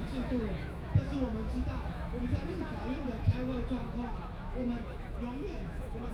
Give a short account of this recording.
University students occupied the Executive Yuan, Binaural recordings